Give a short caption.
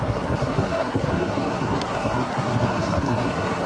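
Wind buffeting the microphone on a moving electric dirt bike, over the electric motor's steady whine and the tyres running on wet asphalt.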